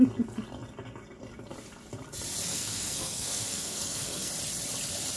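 Kitchen faucet running onto diced potatoes in a stainless colander held in the sink: a steady hiss of water that starts about two seconds in. A few short voice sounds come right at the start.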